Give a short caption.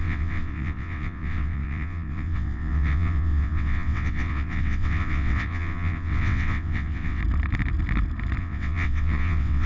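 Polaris RZR side-by-side's engine running as it drives along.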